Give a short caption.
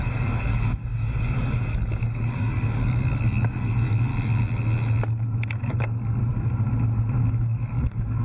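Wind buffeting a GoPro's microphone on a moving road bicycle: a loud, steady rumble mixed with tyre and road noise.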